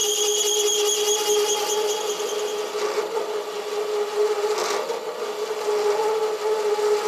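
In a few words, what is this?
lathe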